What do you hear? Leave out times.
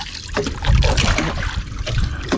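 Irregular knocks and scrapes on a small fishing boat as a handline is hauled in by hand over the side.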